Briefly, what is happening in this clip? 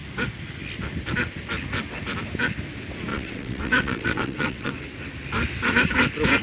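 A small flock of ducks quacking.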